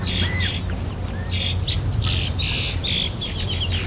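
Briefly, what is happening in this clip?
Wetland birds calling: many short squawks and chirps, some in quick runs, over a steady low hum.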